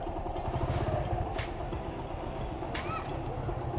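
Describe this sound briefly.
A small motorcycle's single-cylinder engine idling with an even, pulsing low rumble.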